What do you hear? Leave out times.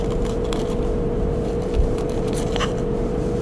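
A kitchen knife cutting around the top of a green capsicum (bell pepper), a few faint crisp crunches and clicks as the blade goes through the flesh. A steady hum runs underneath.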